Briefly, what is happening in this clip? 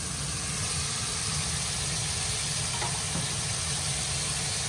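Curry simmering and sizzling in a pot on a gas stove: a steady low rumble under a broad hiss, with a few faint light clicks as garam masala is added.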